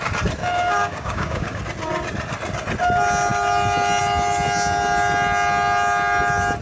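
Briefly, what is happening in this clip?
Express train running round a curve, with steady wheel-and-rail rumble and clatter from the coaches. The diesel locomotive ahead sounds its multi-tone horn: a few short toots.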